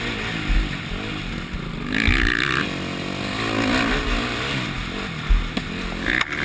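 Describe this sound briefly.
Four-stroke KTM motocross bike engine heard close-up from the bike, revving up and falling back again and again as the rider works the throttle and gears, with clattering knocks over the bumps of the track.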